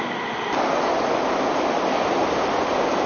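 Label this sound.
metro train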